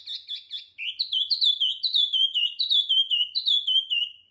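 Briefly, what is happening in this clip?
Caged wambi mini songbird singing loudly and clearly, in rapid bursts of repeated down-slurred whistled notes.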